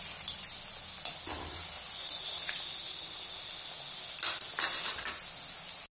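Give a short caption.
Pea kofta balls deep-frying in hot oil in a kadai: a steady sizzle with scattered sharp clicks, from a steel spoon that bastes oil over them.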